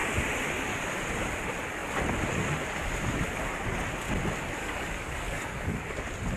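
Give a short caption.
Rushing whitewater of river rapids around a racing canoe, a steady hiss and churn of water. Wind buffets the microphone, with irregular low thumps throughout.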